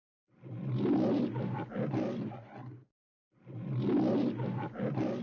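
A lion roaring twice, two bursts of about two and a half seconds each, the second a near copy of the first.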